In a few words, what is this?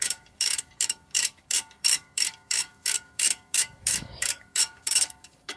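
ratchet wrench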